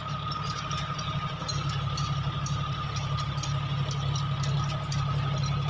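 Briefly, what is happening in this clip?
John Deere tractor's diesel engine running steadily under load as it pulls a rotavator through the soil, with a thin steady whine and scattered ticks and rattles over the low engine drone.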